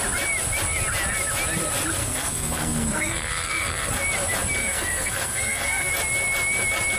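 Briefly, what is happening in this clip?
Outdoor animal sounds: repeated high chirping calls over a steady high-pitched drone.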